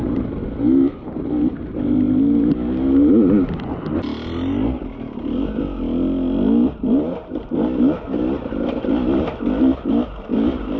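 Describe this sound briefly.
Beta enduro dirt bike engine revving up and down constantly under throttle while riding over rocky ground, with frequent clattering knocks from rocks hitting the bike.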